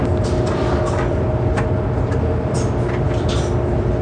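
Steady rumble and hum of a passenger train running, heard inside the carriage, with scattered light ticks and rattles.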